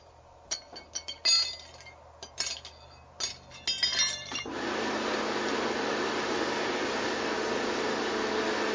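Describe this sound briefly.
Pressure washer running, its pump hum and water jet spray loud and steady, starting and stopping abruptly several times.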